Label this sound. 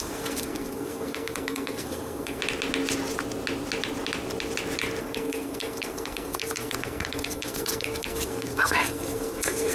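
keyboard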